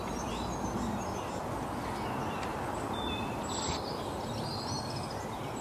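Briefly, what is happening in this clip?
Many small birds chirping, with short, quick calls scattered throughout over a steady background hiss of outdoor ambience.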